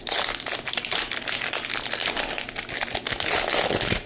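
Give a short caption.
Crinkling and rustling of a trading-card pack's plastic wrapper being handled, irregular throughout.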